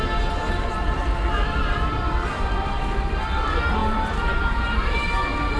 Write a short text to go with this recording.
weihnachtsmarkt ambience mit hängenbleibender loop beschallung. geräusche von ständen und zubereitungsautomaten, einem karussel und stimmen, nachmittags, soundmap nrw - weihnachts special - der ganz normale wahnsinn, social ambiences/ listen to the people - in & outdoor nearfield recordings